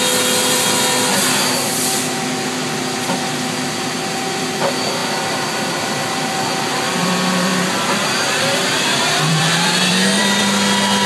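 Spindle of a Mazak VTC200B/50 vertical machining center running up in speed toward 6,000 rpm: a steady machine whine whose tones step up and rise in pitch over the last few seconds. A high hiss cuts off about one and a half seconds in.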